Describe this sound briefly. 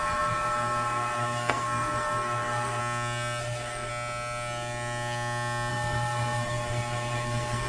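Corded electric pet clippers buzzing steadily as they trim the fur on a Miniature Schnauzer's head and neck.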